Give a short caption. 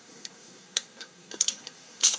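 Irregular small metal clicks and clinks, with short stretches of rustling, from hand tools and brake parts being handled at a dirt bike's rear brake caliper during a brake pad change.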